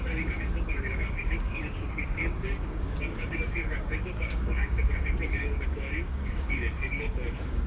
Madrid, Calle Claudio Moyano - at second hand book stall
standing in front of a stall which was stacked with books and albums. somewhere between the books was a hidden radio or a small tv.
Madrid, Spain